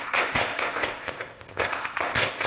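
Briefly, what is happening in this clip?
A rapid, uneven run of hard plastic clicks and clacks from a Nerf double-cylinder blaster, a Zombie Strike Flipfury, being worked by hand as its priming handle is pulled back and pushed forward.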